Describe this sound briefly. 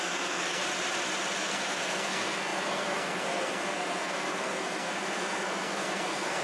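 A vehicle warning chime beeps steadily with a few clicks.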